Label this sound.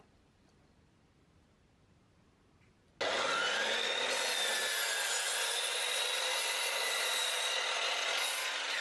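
mitre saw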